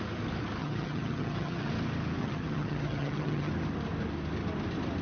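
Uttar Pradesh roadways bus engine idling steadily close by, a low even rumble.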